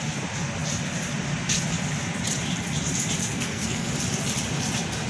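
Steady low drone of a ship's machinery under a continuous wash of wind and sea noise.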